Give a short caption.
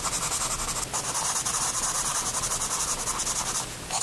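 Soft 9B graphite pencil scratching over sketchbook paper in quick, repeated shading strokes, with now and then a longer, louder scrape.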